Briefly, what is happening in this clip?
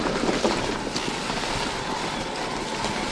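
Electric mountain bike riding over a leaf-covered forest trail: tyres rolling through dry fallen leaves and bike rattle, with wind on the microphone.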